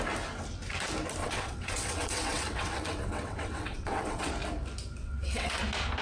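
Irregular dry scratching and papery rustling as a rub-on decor transfer sheet is rubbed down onto a rough, grooved wooden sign.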